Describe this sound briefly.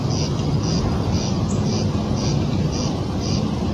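Outdoor ambience: a steady low rumble with faint, scattered high chirps.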